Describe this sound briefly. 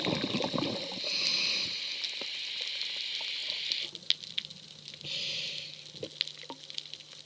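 Scuba diver breathing through a regulator underwater.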